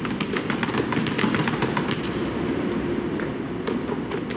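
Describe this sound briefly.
Basketballs dribbled hard on pavement as rhythmic percussion.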